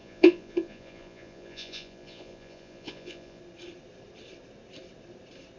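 Bicycle hand pump parts being handled and fitted together: two sharp knocks near the start, then faint, scattered squeaks and scrapes as the rubber seal is worked tight onto the pump.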